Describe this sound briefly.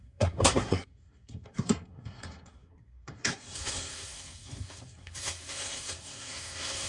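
Cookware and a portable gas stove handled on a wooden counter: scattered knocks, clunks and clatter.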